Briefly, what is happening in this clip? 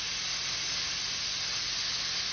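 Plasma cutter cutting 2 mm steel plate.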